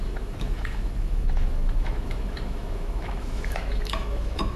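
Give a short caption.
Someone eating: soft chewing and light clicks and taps of wooden cutlery against a plate.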